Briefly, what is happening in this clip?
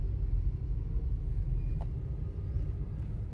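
A car's engine and tyres rumbling steadily as it drives slowly, heard from inside the cabin.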